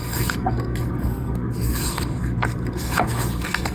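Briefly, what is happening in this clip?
Pages of a hardcover picture book being turned and handled: a few short paper clicks and rustles over a low steady hum.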